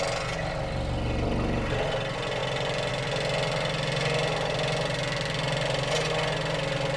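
A machine motor running with a steady low hum.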